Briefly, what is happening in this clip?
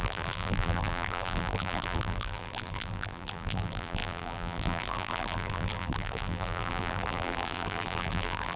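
A sea urchin's shell being cracked open with the edge of a seashell.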